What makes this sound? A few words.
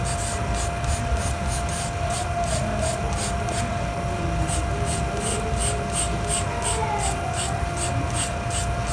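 pencil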